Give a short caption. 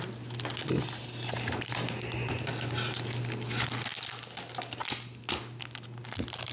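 Clear plastic card sleeve and rigid plastic toploader crinkling and clicking as they are handled, in irregular crackles.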